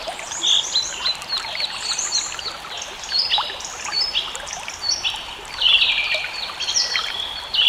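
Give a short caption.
Nature-sound recording of several birds singing and chirping in short, overlapping phrases, over the steady rush of running water.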